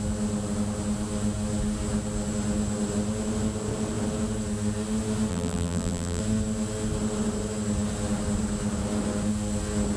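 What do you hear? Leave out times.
The quadcopter's four brushless motors (Multistar 2213-980) spinning 9x4.7 Gemfan props, heard from the onboard camera, running at a steady pitch.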